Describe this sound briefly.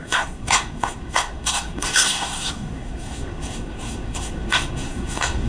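Spoon scooping grainy salt-and-coconut-oil scrub out of a bowl into a container.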